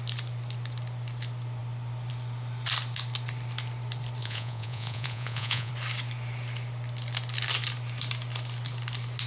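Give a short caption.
A Pokémon booster pack's foil wrapper being torn open and handled: irregular crinkling crackles with a few sharper snaps, over a steady low hum.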